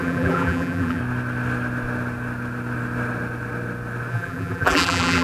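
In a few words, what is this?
air rifle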